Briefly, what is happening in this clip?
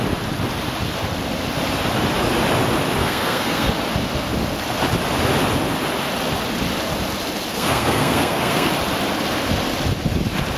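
Small waves breaking and washing up a stony shore in repeated swells, with wind buffeting the microphone.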